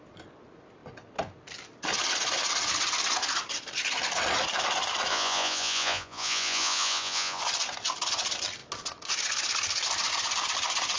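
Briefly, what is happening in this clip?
A stiff brush scrubbing back and forth across the rough face of a cast concrete weight plate.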